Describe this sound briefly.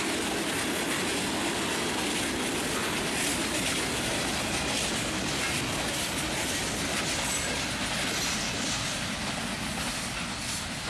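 Freight train cars rolling past close by.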